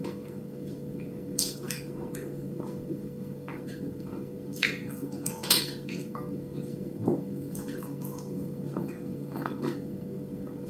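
Close-up mouth sounds of eating thick cream off the fingers: soft wet smacks and lip clicks scattered throughout, the sharpest about five seconds in. A faint steady hum lies underneath.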